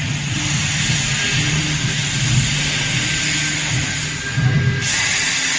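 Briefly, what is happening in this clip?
Steady hiss of a 300 W CO2 laser cutter's assist gas and cut at the nozzle as it cuts 1.2 mm stainless steel sheet.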